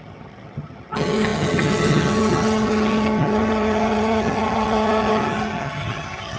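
Several horns sounding together in one long blast of about five seconds, starting suddenly after a second of near quiet, then fading. It is a welcome salute to an ocean-rowing boat finishing its Atlantic crossing.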